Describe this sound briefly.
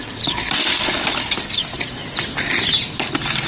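Small birds chirping in short, quick calls, broken by a few sharp clicks or knocks.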